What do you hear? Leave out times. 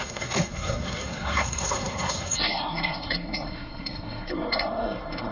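Metal chain collar jingling with small clicks.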